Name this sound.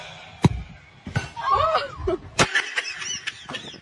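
crash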